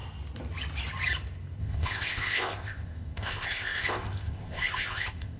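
Irregular scraping and rubbing handling noises, several short bursts, over a steady low hum.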